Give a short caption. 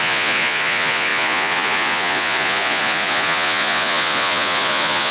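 A small waterfall cascades over rock ledges and boulders, making a loud, steady rush of water.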